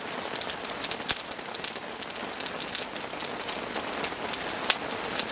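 Steady rain falling, with a dense patter of individual drops.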